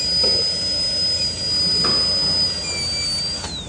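High-speed dental air-turbine handpiece whining steadily as its bur flattens a plastic typodont abutment tooth to cut a guiding plane. Near the end the whine falls in pitch as the turbine spins down.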